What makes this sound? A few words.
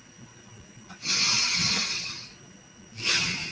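breathing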